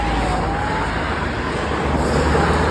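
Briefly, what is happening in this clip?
An emergency vehicle's siren wailing slowly up and down over the noise of road traffic.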